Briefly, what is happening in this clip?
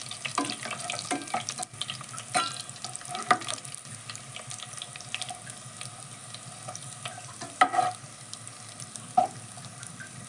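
Spice paste sizzling in hot oil in a pressure cooker, stirred with a metal skimmer spoon. Frequent irregular clinks and scrapes of the spoon against the pot sound over a steady frying hiss.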